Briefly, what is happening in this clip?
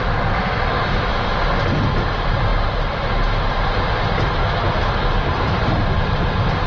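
Old Russian compartment sleeping car running at night, heard from inside the compartment: a steady low rumble of the wheels and running gear on the track. A few sharper knocks come through at times.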